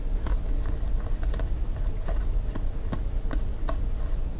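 Trading cards being thumbed through and slid from hand to hand, giving faint, irregular clicks of card edges.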